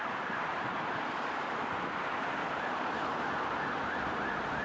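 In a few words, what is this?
siren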